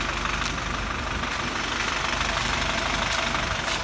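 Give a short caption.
Isuzu crane truck's diesel engine idling steadily, a low even hum.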